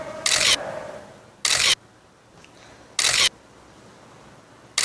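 Smartphone camera shutter sound, four short clicks about a second and a half apart, one for each selfie taken.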